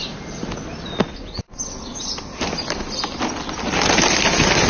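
Garden ambience with small birds chirping faintly, broken by a short dead gap about one and a half seconds in; from about four seconds a louder, crackly rustling with many small clicks comes in.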